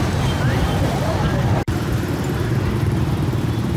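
Street traffic noise: a steady low rumble of motorbike engines with background chatter from a crowd. The sound cuts out for an instant about two seconds in.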